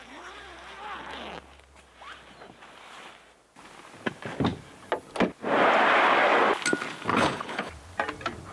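Handling sounds of bike gear: a run of sharp knocks, thunks and metallic clinks, with a louder rushing noise lasting about a second, about six seconds in. Faint wavering whistle-like tones come in the first second or two.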